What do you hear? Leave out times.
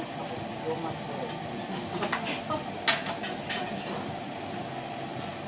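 Restaurant terrace ambience: a steady high-pitched tone, with an insect-like trill, over a low even background hum.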